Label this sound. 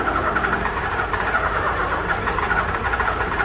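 starter solenoid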